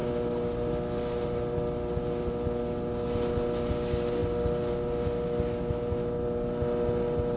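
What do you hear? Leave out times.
Steady electrical hum made of several even tones.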